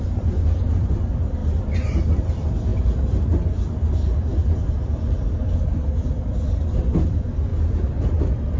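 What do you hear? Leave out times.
71-402 tram running along the line, heard inside the passenger car: a loud, steady low rumble of wheels on rails and the running gear.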